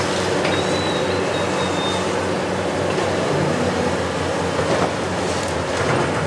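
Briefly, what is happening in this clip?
Hitachi 870 XXL long-reach demolition excavator working, its diesel engine and hydraulics running steadily while the attachment breaks into concrete. A few short, high metallic squeals come through now and then.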